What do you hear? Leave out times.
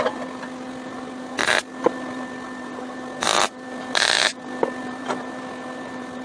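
MIG welder laying a series of tack welds on steel square tubing.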